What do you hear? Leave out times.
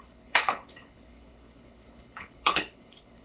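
A wooden spoon stirring sauce in a glass measuring cup, knocking and scraping against the glass.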